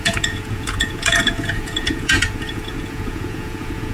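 Ice cubes and a metal slotted spoon clinking against a glass bowl of ice water as a poached egg is lowered in: a handful of short glassy clinks in the first two and a half seconds, the last one the loudest.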